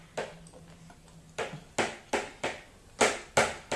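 Biting into and chewing corn on the cob close to the microphone: a string of short crunching clicks, about eight, loudest a little past three seconds in.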